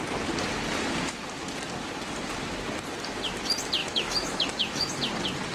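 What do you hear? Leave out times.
Steady rain falling.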